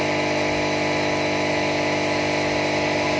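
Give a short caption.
Steady mechanical hum made of several unchanging tones.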